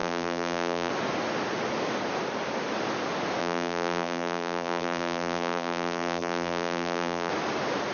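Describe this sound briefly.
Fast glacial river water rushing through a narrow rock gorge: a loud, steady, unbroken rush of white water.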